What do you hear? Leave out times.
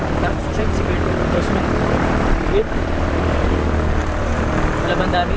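A light aircraft's piston engine and propeller running steadily, a continuous low drone, with a deep rumble that swells and drops out from time to time.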